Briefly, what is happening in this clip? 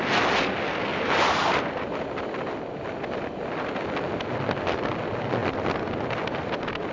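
Wind rushing over the microphone of a bicycle-mounted camera riding at speed in a road-race bunch: a steady rush of noise.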